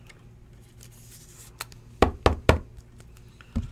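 Sharp knocks of a rigid plastic top loader holding a trading card being tapped and set down on the table: three quick knocks a little past halfway, with a fainter one just before and another near the end.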